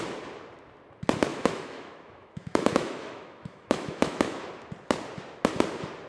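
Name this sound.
fireworks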